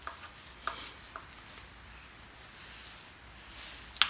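Mashed avocado being stirred with a plastic spoon in a ceramic bowl: near silence broken by a few faint clicks of the spoon against the bowl, the clearest about a second in and near the end.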